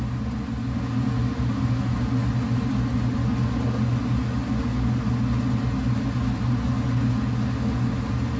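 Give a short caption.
A steady low mechanical hum, like a kitchen fan running, with a few scattered light knocks.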